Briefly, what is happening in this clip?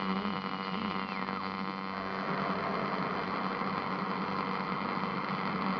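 A droning intro soundtrack: a steady hum of many held tones, over which a high wailing tone slides up and down between two pitches several times.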